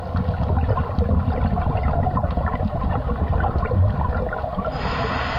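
Underwater ambience as picked up by a camera in its housing on a reef dive: a low, muffled rumble with scattered faint clicks and crackle.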